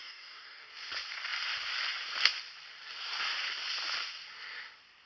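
Bracken ferns and brush swishing and rustling against a person wading through them on foot, in uneven swells, with a sharp snap nearly two and a half seconds in.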